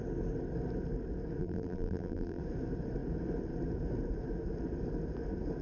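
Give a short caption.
Steady wind rush and road rumble on a camera fixed to a road bike ridden fast over wet asphalt.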